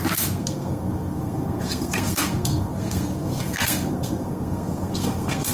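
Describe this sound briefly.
Tarot cards being drawn off a deck and laid down on a table one at a time.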